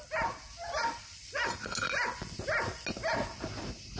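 German Shepherd giving a string of short whines and yips, about two a second.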